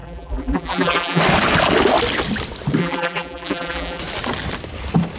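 Sea water splashing and sloshing as a gaffed kingfish is hauled out over the side of a small fishing boat. The splashing is loudest for a couple of seconds, then a few sharp knocks follow near the end.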